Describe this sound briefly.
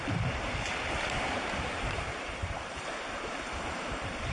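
Wind buffeting the microphone, with irregular low rumbling gusts over a steady rushing noise.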